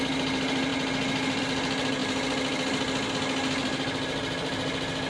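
Bosch injection pump test bench running, driving an inline diesel injection pump with a steady mechanical hum on one constant tone.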